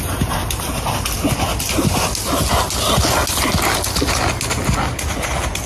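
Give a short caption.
Hoofbeats of a ridden pony on a soft arena surface.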